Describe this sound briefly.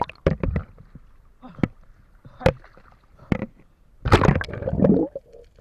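Water sloshing and gurgling around a camera at and under the surface, with scattered splashes and knocks.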